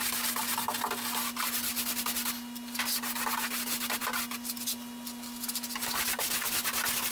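Paintbrush strokes on the face of a hollow-core six-panel door: the bristles rub and scratch over the wet surface in repeated quick passes. A steady low hum runs underneath.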